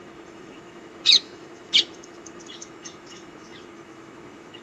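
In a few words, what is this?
parakeet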